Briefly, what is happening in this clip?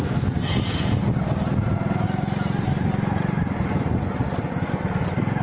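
Small motorcycle engine running steadily at cruising speed, heard from the pillion seat, with wind noise on the microphone.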